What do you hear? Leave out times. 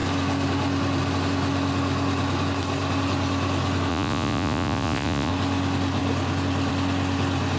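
Steady, unchanging low machine hum.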